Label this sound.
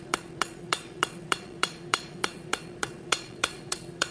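hammer on anvil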